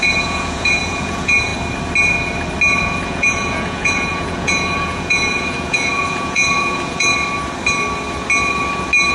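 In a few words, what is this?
locomotive bell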